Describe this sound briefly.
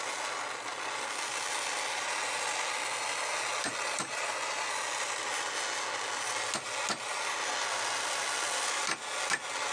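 Butane torch flame hissing steadily while steel vise grips holding a PL-259 connector are tapped against a bench vise.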